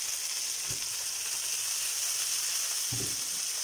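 Whole wild shrimp sizzling steadily in hot oil in a frying pan over a strong gas flame, a constant high hiss as they brown on their first side.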